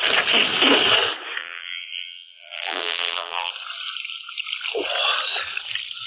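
Wet, squelching sounds of sticky braised goose being pulled apart and eaten close to the microphone, loudest in a burst at the start and another about two and a half seconds in.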